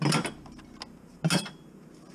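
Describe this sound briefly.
Scrap metal and glass items being handled and knocked together.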